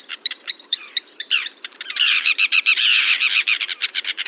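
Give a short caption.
Common terns calling.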